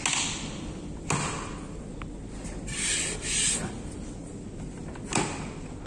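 Roll-up mosquito screen and its removable slide track being handled: a few sharp clicks and knocks of the frame parts, with two short sliding swishes a little past two and a half seconds in.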